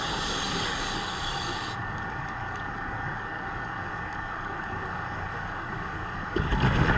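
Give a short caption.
Scuba diver breathing through a regulator, recorded underwater: a high hiss on each inhale.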